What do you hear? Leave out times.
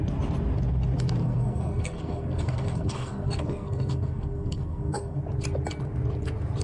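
A person chewing a mouthful of instant noodles, with many small wet mouth clicks.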